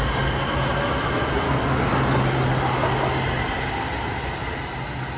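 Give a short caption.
Light rail train pulling out of the station: the electric motors whine, rising in pitch as it picks up speed over a steady low hum and wheel noise.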